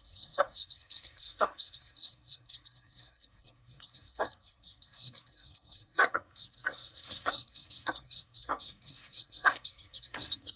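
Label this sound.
chicken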